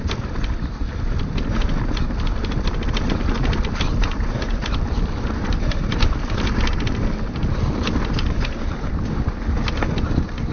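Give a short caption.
Wind buffeting a helmet-mounted action camera's microphone while riding an electric mountain bike over rough trail, with frequent sharp clicks and rattles from the bike over the ground.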